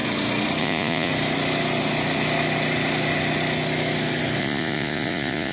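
Small engine running steadily at constant speed, driving the pump that feeds the fire hose from the fire-fighting pickup's water tank.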